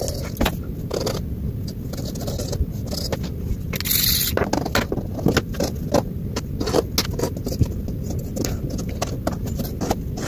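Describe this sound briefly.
Pencil scratching and tapping on drawing paper, sped up by the time-lapse into a rapid, uneven run of short scrapes and ticks, with a few sharper clicks.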